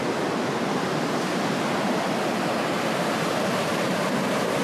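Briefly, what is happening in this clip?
Steady rushing of the Kikuchi River in flood after torrential rain, with fast, muddy water running high through the weir.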